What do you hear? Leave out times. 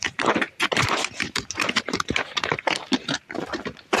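A loaded donkey's hooves clip-clopping on a stony track as it walks, with rustling from the woven sacks on its back.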